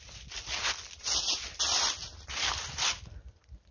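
Footsteps crunching through dry fallen leaves: a run of steps about every half second that fades near the end.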